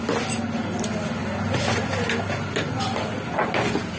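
A few light clicks and clinks of kitchen utensils against a steel kadhai of roasted peanuts, over a low steady hum.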